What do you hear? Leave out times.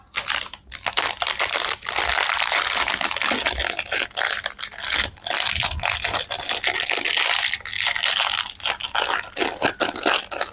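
Plastic lollipop wrappers crinkling and crackling as they are handled and twisted open by hand, in long stretches of dense crackle broken by short quiet pauses.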